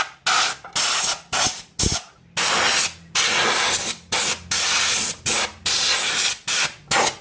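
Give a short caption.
Compressed-air blow gun blasting dust off an old metal table fan in rapid, short, hissing bursts.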